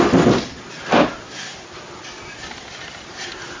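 Pieces of wood handled on a countertop: a quick clatter of three or four knocks in the first half second and a single knock about a second in, then quiet room tone.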